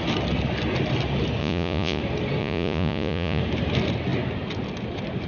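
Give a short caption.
Steady outdoor background noise of distant road traffic, with a few short light clicks scattered through.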